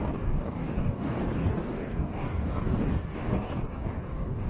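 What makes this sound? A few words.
wind noise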